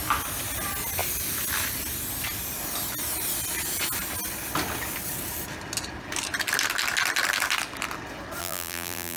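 An aerosol can of matte black spray paint hisses steadily as it sprays. About six and a half seconds in comes a loud, rapid rattle lasting over a second, the mixing ball knocking inside the can as it is shaken.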